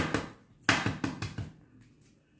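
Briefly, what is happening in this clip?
Hard-boiled eggshells being cracked by quick tapping on a hard surface before peeling: three bursts of rapid taps.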